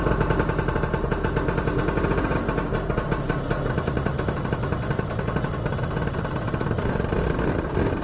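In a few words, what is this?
scooter engine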